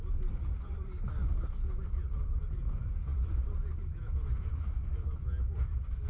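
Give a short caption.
Passenger train coach running at speed, heard from inside the carriage: a steady, deep rumble of wheels on the rails.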